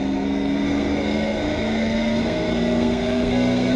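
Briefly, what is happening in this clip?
Stock car's V8 engine heard from inside the cockpit while lapping the track.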